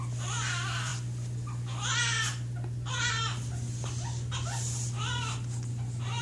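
Quaker parrot (monk parakeet) crying in imitation of a human infant: a string of short wailing cries about every half second to a second. This is the bird's attention-seeking cry. A steady low hum runs underneath.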